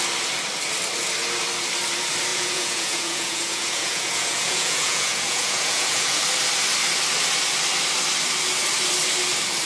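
N-scale model train climbing a helix: a steady whirring hiss from the small locomotive and the cars' wheels on the track, easing off right at the end.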